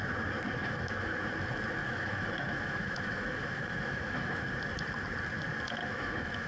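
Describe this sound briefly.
Kobe Electric Railway electric train car running along the line, heard from inside the driver's cab: a steady rumble of wheels on rail with a constant high hum.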